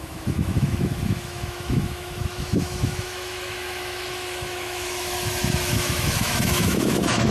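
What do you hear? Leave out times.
FMS P-40 Warhawk radio-controlled model plane's electric motor and propeller whining in flight.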